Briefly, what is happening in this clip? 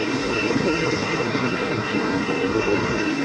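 Passenger rail cars rolling past, a steady rumble of wheels on rail with brief high squeals, under steady ringing tones from the grade crossing's warning bells.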